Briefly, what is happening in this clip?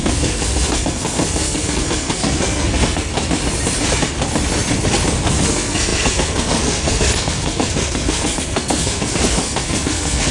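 Freight train of tank cars rolling past close by: a steady rumble and rattle of steel wheels on rail, with a dense run of clicks.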